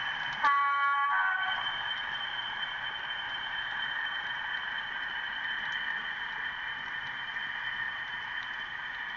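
Model Class 40 diesel locomotive's Howes sound unit, sounding a short horn blast about half a second in, then playing a steady diesel engine sound through the model's small speaker as the locomotive runs along the track.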